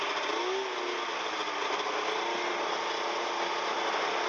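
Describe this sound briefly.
Snowmobile engine running as the machine rides through snow, its pitch rising and falling again and again as the throttle is opened and eased.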